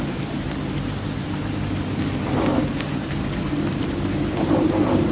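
A few faint, short croaks of common ravens over a steady low hum.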